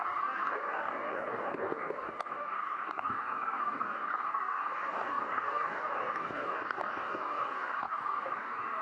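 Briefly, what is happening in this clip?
Underwater rushing and gurgling of seawater, picked up by a waterproof compact camera held below the surface, with scattered small clicks and crackles.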